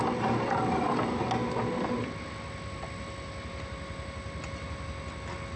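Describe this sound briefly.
Workshop machinery humming steadily.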